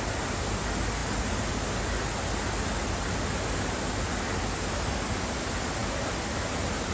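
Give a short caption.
Steady rush of falling water: heavy rain pouring down together with the jets of an outdoor fountain splashing into its basin.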